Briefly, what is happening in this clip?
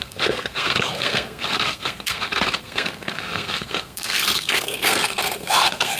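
Close-up chewing of powdery, refrozen ice in the mouth: dense, irregular crunching and crackling with only brief pauses.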